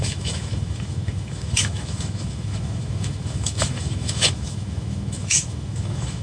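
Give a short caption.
Hand pruning shears snipping through small branches of a young yellow apricot (mai) tree.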